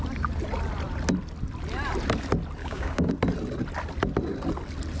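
Kayak paddling: paddle strokes in the water with several sharp knocks, over a steady low wind rumble on the microphone.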